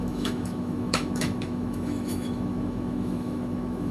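Metal spoons and forks clinking several times against a ceramic soup bowl and plates, over a steady low hum.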